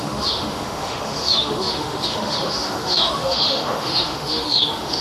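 Small birds chirping, short falling chirps about three a second, over a steady low background noise.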